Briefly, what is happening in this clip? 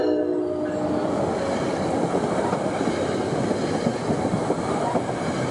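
NJ Transit commuter train arriving.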